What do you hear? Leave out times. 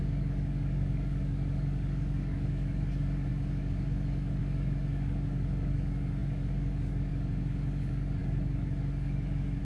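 A bus engine heard from inside the passenger saloon, running steadily as a constant low drone with little change in pitch.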